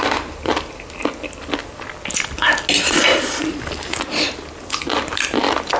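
Close-miked eating sounds: bites and chewing of fried chicken wings and slurping of noodles, with short clicks of forks on plates throughout and a longer slurp about two and a half seconds in.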